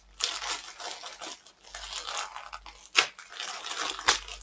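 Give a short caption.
Clear plastic packaging crinkling and rustling as it is handled and unwrapped by hand, in irregular bursts.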